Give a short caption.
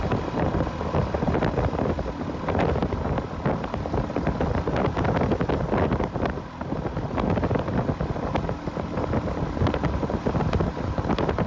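Motorbike engine running steadily at speed, heard from on the moving bike, with wind rushing over the microphone.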